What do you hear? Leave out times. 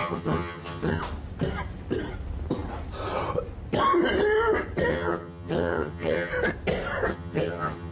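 A man in a long, harsh coughing fit.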